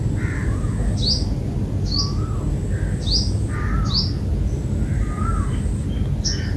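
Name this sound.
bird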